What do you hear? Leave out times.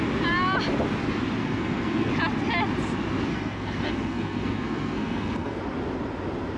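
Cabin noise of an old Tofaş car on the move with the windows open: a steady rush of wind and road noise over the engine's hum.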